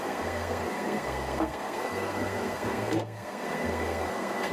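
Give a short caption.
A steady shop hum with a few sharp clicks.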